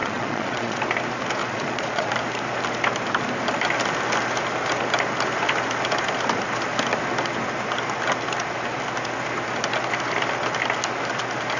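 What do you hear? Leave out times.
Steady rain falling in a thunderstorm, an even hiss with many sharp drops ticking close by.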